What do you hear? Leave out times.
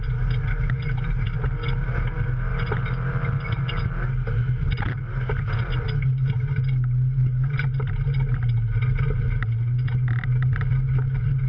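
Offroad race car engine running hard and steady, heard from inside the stripped cabin, its pitch wavering slightly with the throttle. Mud and grit patter and clatter against the body and windscreen throughout.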